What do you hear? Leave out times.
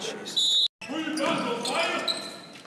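Basketball game sounds in a gymnasium: a ball bouncing and dribbling on the hardwood court among players' and spectators' voices, echoing in the large hall.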